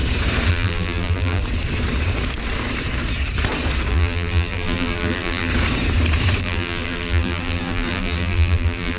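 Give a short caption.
Wind rushing over a GoPro's microphone, with a steady low rumble, and knobby mountain-bike tyres rolling fast on dry dirt, with light rattles and ticks from the bike, a Santa Cruz Hightower LT, on a downhill run.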